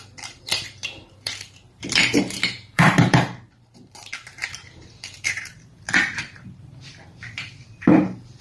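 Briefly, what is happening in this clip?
Eggs being cracked on the rim of a white ceramic bowl and broken open: sharp taps and shell crackles at uneven intervals, with the shells set down in a small dish.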